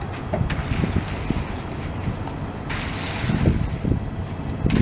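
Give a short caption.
Wind buffeting the microphone outdoors: a steady low rumble.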